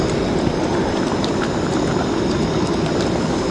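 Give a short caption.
Steady rushing of a mountain stream, with a few faint clicks.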